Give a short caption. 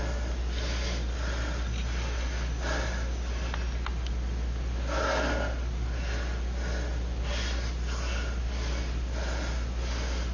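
A man breathing hard from exertion during lunges.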